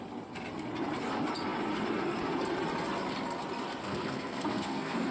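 Semi-truck running as it moves its box trailer, a steady loud rushing noise with a faint crackle through it.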